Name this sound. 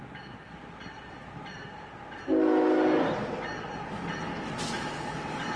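train horn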